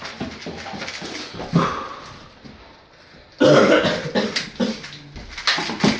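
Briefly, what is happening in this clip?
3x3 speedcubes being turned fast by hand.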